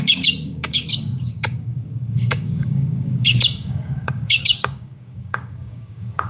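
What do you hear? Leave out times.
Lovebird calling in loud, sharp, high chirps repeated in quick runs.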